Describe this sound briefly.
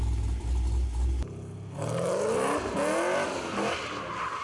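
A car's engine revving hard over and over in rising sweeps, with tyre squeal as it spins its wheels in a smoky burnout.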